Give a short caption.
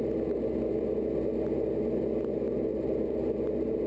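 Diamond DA40 light aircraft's piston engine and propeller running as a steady drone, heard from inside the cockpit, on final approach to the runway.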